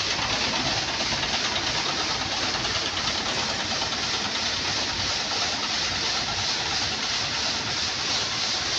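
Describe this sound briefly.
Escorts Hydra 10 pick-and-carry crane's diesel engine running steadily under load as the crane lifts a bundle of stone slabs, an even mechanical noise with a strong hiss.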